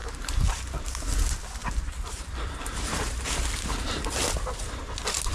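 Footsteps pushing through dry grass and brambles, the stalks rustling and crackling irregularly, with a few low bumps on the microphone about half a second in and near the end.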